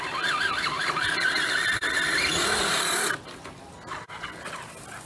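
Electric motor and geartrain of an RC rock crawler whining under throttle, the pitch wavering up and down as the throttle is worked. It cuts off suddenly about three seconds in.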